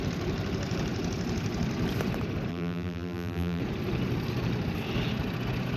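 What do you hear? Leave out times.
Massey Ferguson 165 tractor's diesel engine idling steadily, a low even rumble with no change in speed.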